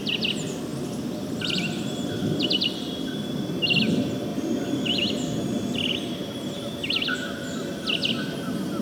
Pedra Grande, Cantareira - São Paulo - Brazil Atlantic Forest - Pedra Grande - city overview
An overview of the endless city that is engulfing the forest...